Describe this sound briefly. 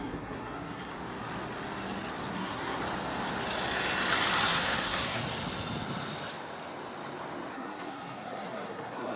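Steady outdoor traffic and street noise.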